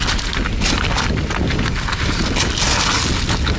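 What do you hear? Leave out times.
Heavy wind rumble on a mountain bike's camera microphone while riding down a loose rocky trail, with the tyres crunching over rocks and the bike rattling throughout.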